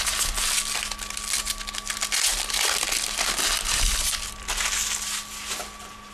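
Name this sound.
foil wrapper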